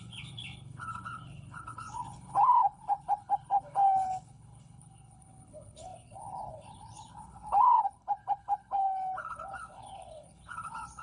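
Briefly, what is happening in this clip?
Zebra dove (perkutut) cooing.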